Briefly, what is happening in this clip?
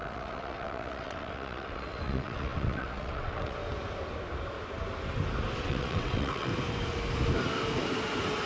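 Electric commuter train moving through a station, its motors whining in tones that rise in pitch, over wheel and rail noise.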